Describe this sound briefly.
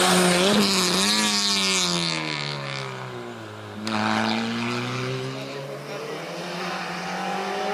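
Small hatchback race car's engine revving hard through a cone slalom.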